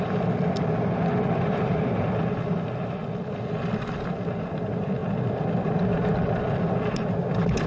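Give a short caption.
Mountain bike rolling fast down a loose gravel trail: tyre noise over gravel and wind on the bike-mounted microphone, with the bike rattling over bumps.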